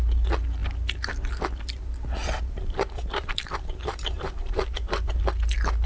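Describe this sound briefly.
Close-miked chewing and crunching of food, a dense run of small crisp clicks and crunches with no pauses, over a steady low hum.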